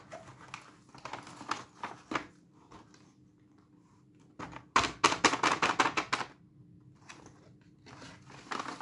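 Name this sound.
fingernail tapping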